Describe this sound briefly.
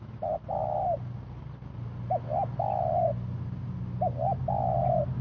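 Spotted dove cooing: short coos repeated in groups of two or three, the two-note "kuk dua" call.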